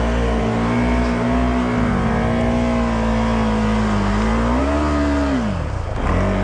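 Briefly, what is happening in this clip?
KTM 390 Adventure's single-cylinder engine running hard at fairly steady revs.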